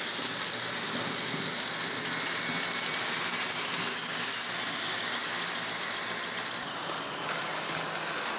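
N-scale model passenger train running on the layout track, a steady hiss of wheels and small motor, loudest about halfway through as it passes close by, then easing off.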